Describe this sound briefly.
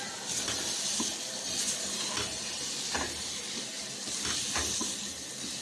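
Grated carrots frying in ghee with sugar and khoya, sizzling as a spatula stirs and scrapes them around a pan in repeated strokes, with an occasional sharp tap of the spatula on the pan.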